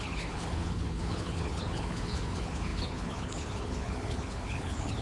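Short, high bird chirps scattered throughout, over a steady low rumble.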